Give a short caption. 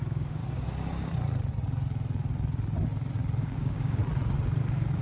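Motorcycle engine of a Philippine tricycle (motorcycle with passenger sidecar) running steadily under way, heard from inside the sidecar.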